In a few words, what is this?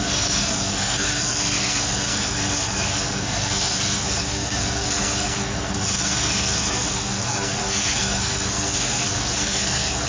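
sizzling meat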